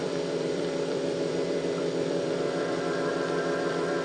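A steady electrical hum made of several even, unchanging tones, with no knocks or other events.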